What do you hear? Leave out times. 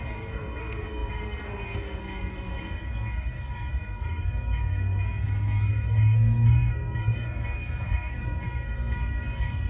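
BNSF diesel freight locomotive rumbling steadily.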